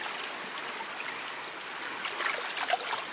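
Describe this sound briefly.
River water flowing in a steady rush, with scattered small splashes and drips.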